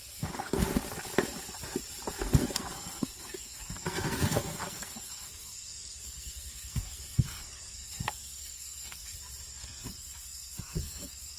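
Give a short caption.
Loose clods of earth tipped from a plastic bucket into a wooden plank form.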